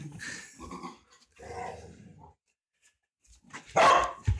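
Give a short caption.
Dogs barking and growling in rough play.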